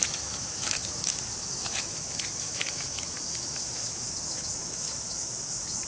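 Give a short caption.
Cat chewing its food close by, with irregular clicking crunches, over a steady high drone of insects.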